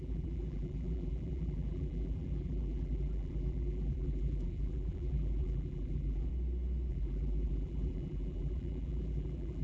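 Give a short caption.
Steady low drone inside a jet airliner's cabin in flight: engine and airflow rumble, unchanging throughout.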